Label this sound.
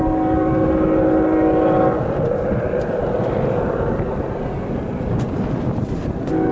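train horn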